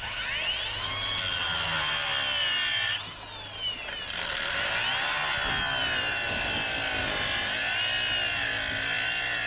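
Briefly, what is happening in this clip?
Handheld power cutting tool whirring briefly.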